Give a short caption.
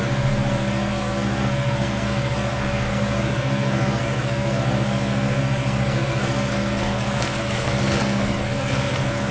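Steady low electrical or machine hum with several fixed tones over a hiss.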